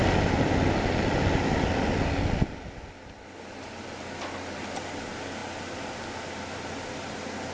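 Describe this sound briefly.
Bionaire evaporative humidifier's fan running, a steady rush of air.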